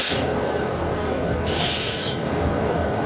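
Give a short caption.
Diesel freight locomotives idling at a standstill with their engines running loud and steady.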